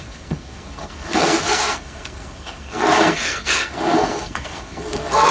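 Wood rubbing and scraping in a few short strokes as a wooden saw jig is handled and shifted on a workbench.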